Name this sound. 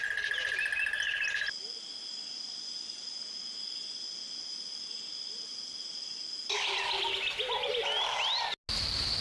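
birds and insects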